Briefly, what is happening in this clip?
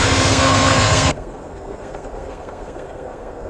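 Amtrak GE Genesis diesel locomotive running steadily while standing, a loud drone with a constant hum.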